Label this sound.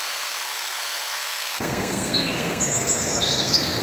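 river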